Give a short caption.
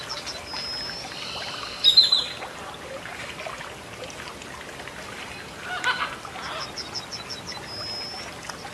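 Water trickling and splashing down a tiered stone fountain, with small birds chirping in short, high, rapid trills several times.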